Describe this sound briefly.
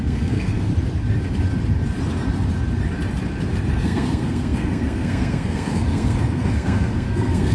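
BNSF intermodal freight train rolling past: a steady, loud rumble of steel wheels on the rails, with a faint high thin tone that comes and goes.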